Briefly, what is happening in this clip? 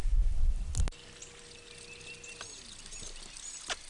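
Lakeside ambience with small birds chirping and water trickling as a hooked bass is played on a rod from a bass boat.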